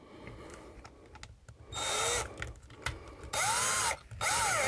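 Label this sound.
cordless drill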